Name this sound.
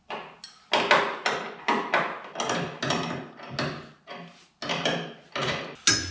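wrench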